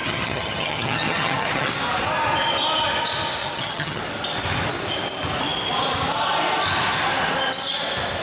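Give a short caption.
Live basketball game in a large gym: sneakers squeaking on the hardwood floor, the ball bouncing, and indistinct shouts and chatter from players and spectators.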